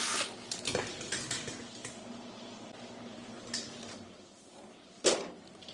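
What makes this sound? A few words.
power drill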